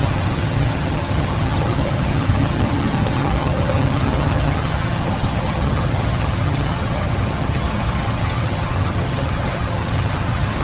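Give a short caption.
Heavy rain pouring steadily onto a wet tiled patio and paving, an even, unbroken wash of drops.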